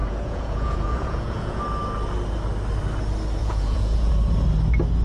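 Forklift backup alarm beeping three times, about once a second, over a steady low engine rumble. A few sharp clicks come near the end.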